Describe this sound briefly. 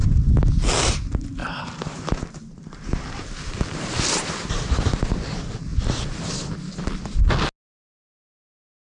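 Strong mountain wind buffeting the microphone in gusts, with irregular crackling knocks.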